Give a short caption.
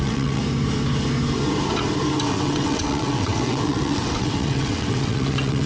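Handheld gas blowtorch hissing as it heats a seized nut on an exhaust manifold stud.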